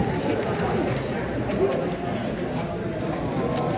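Indistinct chatter of many people in a large room, a steady background babble with a few faint clicks.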